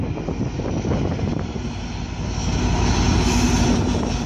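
GO Transit bilevel coaches rolling past with a steady low rumble, then the train's EMD F59PH diesel locomotive drawing alongside about halfway through, its engine note rising and growing louder.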